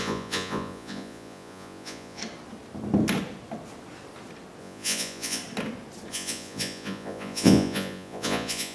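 Torque wrench ratchet clicking in several strokes as the front brake caliper bolts are tightened to about 20 foot-pounds, with two heavier knocks about three and seven and a half seconds in.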